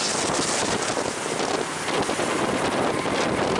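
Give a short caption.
Motorboat running at speed: a steady rush of wind on the microphone and water and spray against the hull.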